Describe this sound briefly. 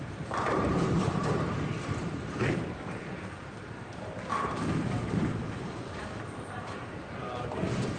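Bowling alley noise.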